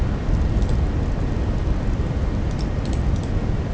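Steady low background noise of the recording microphone between pauses in speech, with a few faint mouse clicks about two and a half seconds in.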